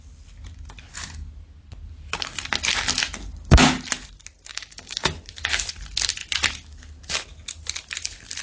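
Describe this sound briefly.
Fluffy slime being pulled apart and pressed into shape by hand, with irregular sticky crackling and tearing sounds.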